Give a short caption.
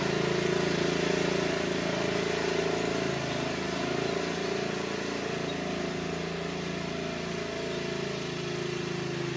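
Riding lawn mower engine running at a steady speed while towing a sprayer. It grows fainter as the mower drives away.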